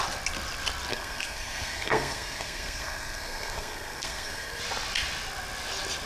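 Eating sounds: wet mouth clicks and lip smacks of someone chewing meat and rice eaten by hand, coming as scattered, irregular short clicks with a louder one about one and a half seconds in.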